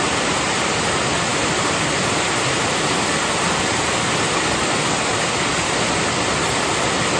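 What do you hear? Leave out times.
Small waterfall pouring into a rock pool.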